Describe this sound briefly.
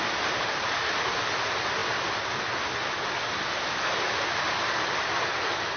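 Steel wool scrubbing the metal body of an old Lockwood padlock, a steady scratchy hiss, cleaning the lock during its restoration.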